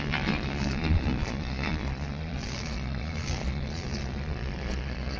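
Steady low engine rumble from machinery cleaning a driveway.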